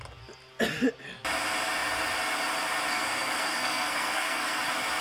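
Power drill running steadily, drilling a hole up through the underside of a school bus to pass wiring, starting suddenly about one and a half seconds in. A few short knocks and handling noises come just before it.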